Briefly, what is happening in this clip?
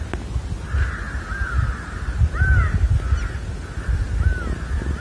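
Birds calling.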